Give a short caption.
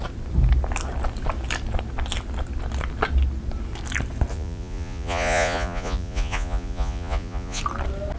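Close-up eating sounds: biting and chewing through a crumb-coated potato mozzarella cheese ball, with many short crisp crunches throughout. A few dull thumps come in between.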